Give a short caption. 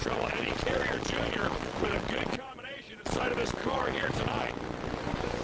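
Dirt late model race cars running laps on a dirt oval, their V8 engines blending into one dense noise. The sound track drops out briefly several times.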